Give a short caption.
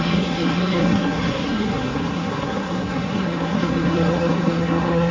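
Bombardier Dash 8 Q400 turboprop engines and propellers running at taxi power: a steady drone of many even tones.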